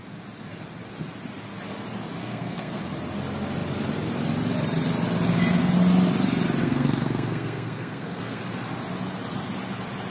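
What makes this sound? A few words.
vehicle engine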